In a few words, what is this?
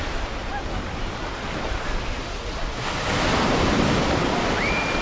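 ocean waves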